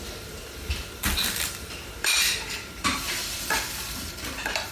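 A few scattered rustling and scraping handling noises, the loudest a short sharp rasp about two seconds in.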